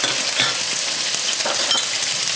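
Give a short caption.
Pork ribs browning in a little oil in a frying pan, with a steady sizzle.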